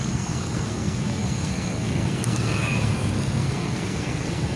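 Steady low outdoor background rumble, with one sharp click about two seconds in.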